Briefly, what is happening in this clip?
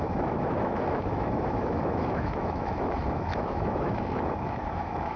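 Steady rushing wind noise on the microphone of a camera riding on a moving road bike, mixed with tyre hum on asphalt.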